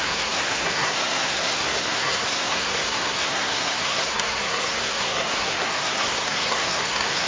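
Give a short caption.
Steady rain, an even, unbroken hiss of falling drops that holds the same level throughout.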